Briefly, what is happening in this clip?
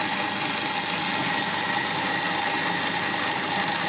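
Homemade wooden 16-inch bandsaw running, a steady whir of the motor and spinning wheels with a faint hiss. No noise comes from the bearings, whose axles are fitted with clamps and opposing retaining washers.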